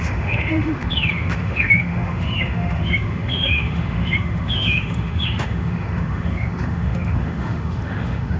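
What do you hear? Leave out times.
Small songbird chirping in repeated runs of short, quick notes, in three spells with pauses between, over a steady low background rumble.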